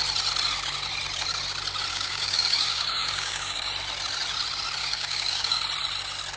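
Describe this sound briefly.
Small electric motor of a radio-controlled drift car whining, its pitch rising and falling again and again as the throttle is worked, over a steady hiss.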